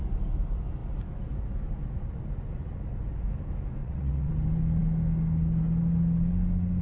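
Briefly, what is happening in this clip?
Chrysler Valiant CM's 265 Hemi straight-six heard from inside the cabin while driving, a steady engine drone over road rumble.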